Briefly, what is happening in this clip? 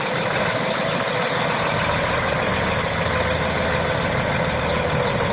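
A Cummins ISX 14.9-litre six-cylinder diesel engine in a semi truck idling steadily.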